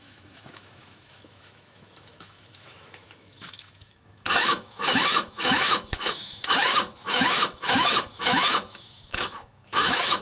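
A 161QMK scooter engine being cranked over in about ten short bursts, starting about four seconds in, in a first start attempt after long storage.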